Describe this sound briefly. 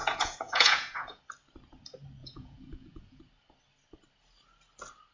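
Scattered clicks and taps of a stylus on a laptop touchscreen as handwriting is entered.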